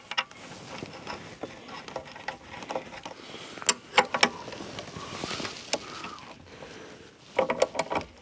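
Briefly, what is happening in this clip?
Irregular clicks, knocks and rattles of an LED beacon bracket being handled and fitted onto a tractor cab's mirror arm.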